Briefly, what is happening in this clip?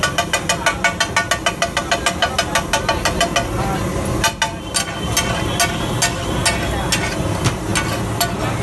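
Metal spatula and masher clattering against a large flat iron griddle (tawa) as pav bhaji is mashed and stirred.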